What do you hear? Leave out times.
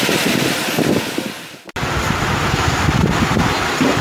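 PVC pipe tubes of a homemade finderscope being handled and slid together by hand: many short, irregular light knocks and rubs of plastic against plastic and the table, over a steady background hum.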